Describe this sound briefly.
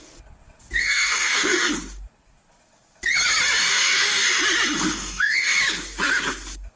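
Horses neighing: several separate whinnies, each with a wavering, falling pitch, with short gaps between them and a low hum underneath.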